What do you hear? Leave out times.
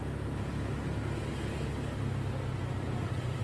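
Motorcycle engine running steadily while riding along a street, mixed with wind and road noise.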